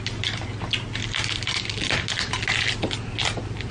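Cooked snow crab leg shells being cracked and snapped apart by hand. A quick run of sharp cracks and crunches comes thickest between about one and three and a half seconds in.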